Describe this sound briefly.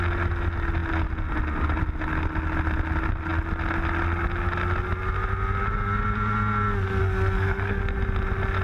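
Middleweight superbike racing motorcycle engine at high revs. Its note sinks and climbs again several times as the rider brakes into corners and accelerates out, with abrupt pitch steps at the gear changes.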